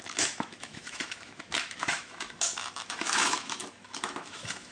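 Clear plastic bag crinkling as it is handled, with the dice inside clicking against each other in a string of sharp clicks; the longest stretch of crinkling comes about three seconds in.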